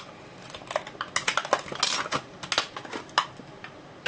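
Hot Wheels blister pack being pried and torn open by hand: a string of sharp plastic clicks and crackles, with a louder tearing crackle about two seconds in and a last short rasp near the end.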